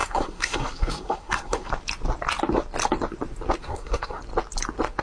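Close-up mouth sounds of eating: biting into and chewing raw prawn meat and a piece of crisp green vegetable, with many quick wet crunches and clicks.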